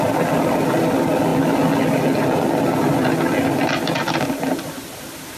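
Antares rocket's launch rumble and explosion heard through a television speaker: a steady rumble with a few sharp cracks about three and a half seconds in, falling away to quiet about four and a half seconds in.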